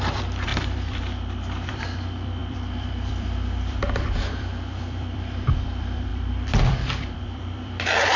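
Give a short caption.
Kitchen knife chopping scallions on a plastic cutting board.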